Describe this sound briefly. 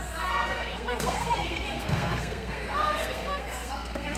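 Volleyball being hit and bouncing on a gym floor during a rally, with players' and spectators' voices throughout.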